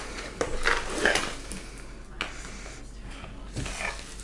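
Handling noise from a diamond painting canvas being turned over and moved about by hand: irregular rustles with scattered light taps and clicks.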